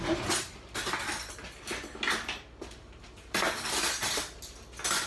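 Kitchen dishes and cutlery being handled, clattering and clinking in about five separate bursts.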